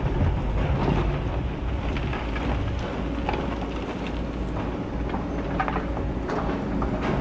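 Kobelco hydraulic excavator running steadily under load while its bucket digs into rocky ground, with scattered knocks of stones and gravel against the bucket.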